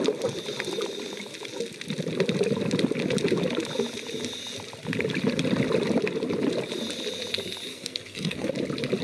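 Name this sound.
scuba bubbles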